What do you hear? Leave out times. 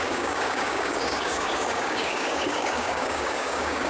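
Shallow river running over a stony riffle: a steady rush of flowing water.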